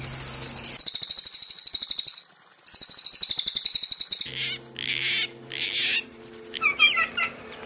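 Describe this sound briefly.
Small songbirds singing.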